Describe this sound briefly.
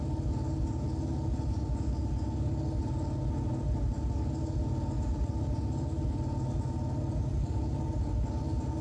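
Royal Enfield Bullet 350's single-cylinder four-stroke engine running at a steady, even speed, with no revving.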